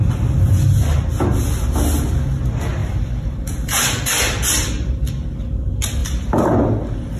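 Masking tape pulled off the roll in three quick tearing strips, then a single sharp knock a couple of seconds later.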